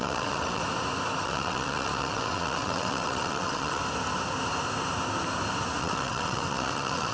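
R62 subway train running through a tunnel: a steady rumble and rush of wheels on rail, with a faint steady whine over it.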